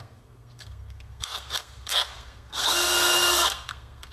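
Cordless DeWalt drill spun up briefly, its motor whine rising, holding for about a second and winding down. A few sharp clicks and knocks of handling come before it.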